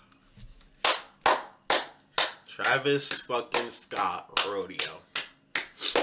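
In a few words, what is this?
hand clapping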